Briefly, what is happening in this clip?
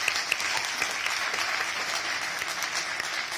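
Audience in a lecture hall applauding.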